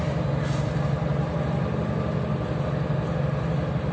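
A steady low mechanical hum, like a motor or engine running in the background.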